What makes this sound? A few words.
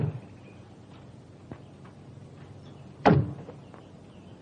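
car door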